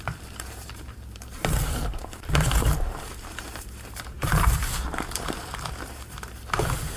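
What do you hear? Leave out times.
Hands crushing and squeezing a pile of crumbled gym chalk mixed with soft powder: a continuous crumbling, crinkly crunch.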